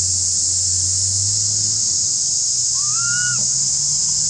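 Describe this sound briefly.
Steady, loud, high-pitched drone of an insect chorus, with scattered short chirping calls over it.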